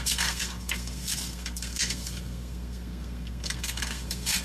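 Pages of a picture book being turned by hand: faint paper rustles and swishes, a few short ones in the first two seconds and a cluster near the end.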